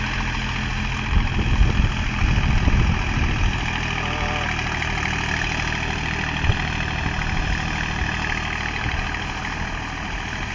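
Deutz-Fahr Agrolux 50 hp tractor's diesel engine running steadily under load as it drives a Shaktiman rotavator, puddling a flooded paddy field. Bursts of louder low rumbling come through about one and a half to three and a half seconds in.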